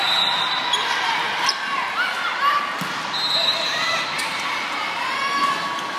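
Indoor volleyball rally in an echoing sports hall: spectators' chatter, sneakers squeaking on the court floor and a few sharp hits of the ball.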